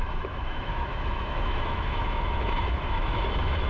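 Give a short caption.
Motorcycle on the move, recorded from the bike.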